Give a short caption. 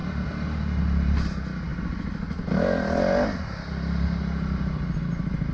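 Dirt bike engine running at low trail speed, heard from the rider's helmet, with several brief throttle swells.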